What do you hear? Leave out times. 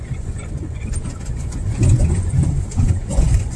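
Vehicle driving over rough ground: a steady low engine and road rumble with frequent small knocks and rattles from the bodywork.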